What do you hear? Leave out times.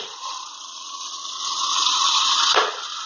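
Alcohol vinegar poured from a plastic bottle into a plastic measuring cup: a steady stream of liquid running into the cup, with a few sharp clicks along the way.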